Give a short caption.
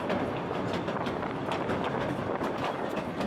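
Amusement-park train's passenger car riding along the track: a steady rumble and rattle with many sharp clicks from the wheels over the rail joints.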